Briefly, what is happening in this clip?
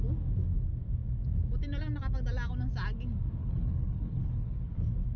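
Steady low rumble of a car being driven, heard inside the cabin, with tyre noise from a wet road. Brief snatches of a voice come and go over it.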